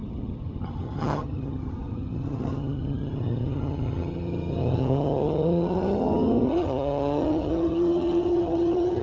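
Dirt bike engine pulling hard in second gear, its pitch climbing steadily for several seconds toward the rev limiter. It stutters briefly about six and a half seconds in, holds high, then falls away near the end as the throttle is eased off.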